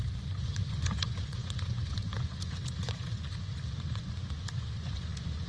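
Outdoor webcam ambience: a steady low rumble with many irregular, scattered crackling clicks and ticks.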